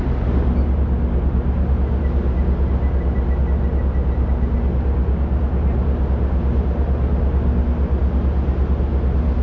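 Steady low drone of the ferry Confederation's engines and machinery with a fast, even throb, heard on board the ship.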